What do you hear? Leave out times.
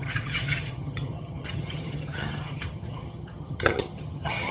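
Scattered light clicks and taps of a power-supply circuit board, its wires and a pair of side cutters being handled on a tabletop.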